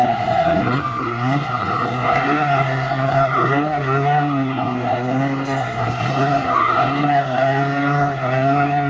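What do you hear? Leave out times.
Drift car's engine revving up and down over and over as it slides around the course, with tyres screeching.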